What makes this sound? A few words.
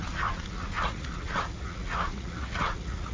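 spatula stirring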